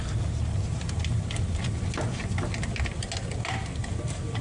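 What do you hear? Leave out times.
Repair-shop background: a steady low hum with scattered light clicks and taps.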